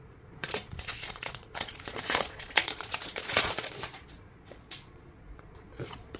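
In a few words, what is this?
foil wrapper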